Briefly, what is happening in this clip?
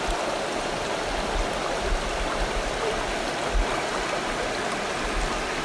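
Shallow mountain river flowing over stones: a steady rush of water.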